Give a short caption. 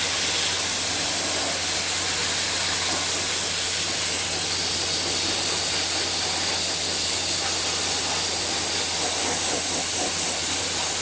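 Dry ice blasting gun spraying a continuous, steady hiss of compressed air and dry ice pellets against a car's underbody, with a steady low hum underneath.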